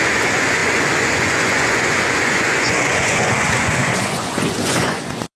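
Steady rushing noise of fast-flowing flash-flood water, which cuts off suddenly near the end.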